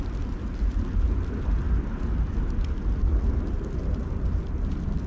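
Outdoor ambience of a snow-covered street during snowfall: a steady, fluctuating low rumble under an even hiss, with a few faint ticks.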